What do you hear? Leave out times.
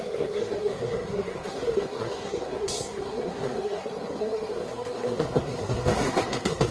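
Kawasaki R211A subway car running along the track: a steady hum with the wheels clacking over rail joints and a few sharp clicks.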